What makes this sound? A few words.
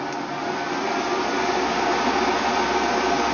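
fan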